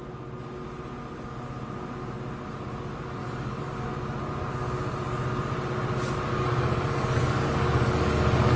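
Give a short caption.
Class 66 diesel-electric locomotive hauling a freight train.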